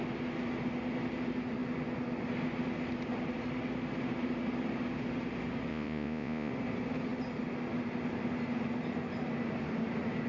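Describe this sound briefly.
Scania N230UB bus's nine-litre Scania DC09 five-cylinder diesel running.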